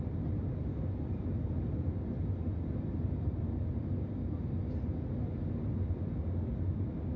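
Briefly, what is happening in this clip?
Airliner cabin noise on final approach: a steady low rumble of engines and airflow.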